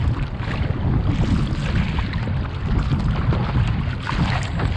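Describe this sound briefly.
Paddle strokes splashing and water rushing past the hull of a Fenn Bluefin-S surfski in choppy sea, with wind buffeting the bow-mounted microphone as a low rumble.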